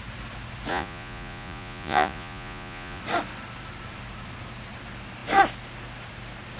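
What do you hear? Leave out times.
Scottish Fold cat's hiccup-like cough.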